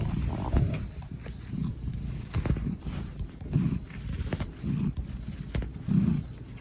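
Domestic cat purring faintly, the purr swelling about once a second with its breathing, with a few faint clicks.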